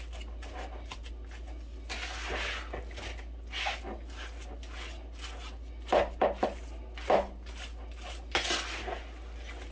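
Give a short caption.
Wooden spoon working a raw ground-beef meatloaf mixture in a bowl: irregular knocks and scrapes of the spoon against the bowl, with soft squishing of the meat.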